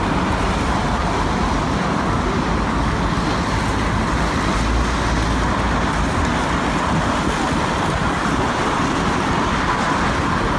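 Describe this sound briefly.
Road traffic running steadily.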